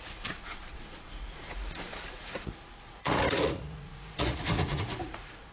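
A sudden loud thunk about three seconds in that rings briefly, followed by a softer knock about a second later, over faint handling noise.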